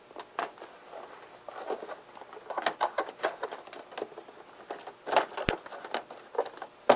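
Sheet-metal roofing parts being worked: a snap-on batten fitted over a metal roof panel's seam, giving irregular light clicks, taps and crinkles, with one sharp snap about five and a half seconds in.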